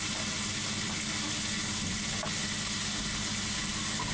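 Pieces of marinated meat sizzling steadily on a flat-top griddle, with a single light click about two and a half seconds in.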